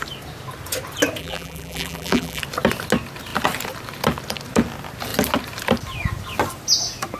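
A metal spoon stirring a runny raw fish-egg mixture in a stainless steel bowl, knocking against the bowl in a string of short, sharp clicks. A chicken clucks in the background.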